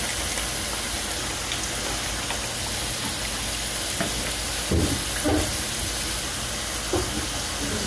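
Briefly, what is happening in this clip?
Beer-battered haddock fillets deep frying in hot oil, a steady sizzle and bubbling. A few short knocks and clicks come through it as metal tongs lift the finished, golden-brown fillets out of the pan.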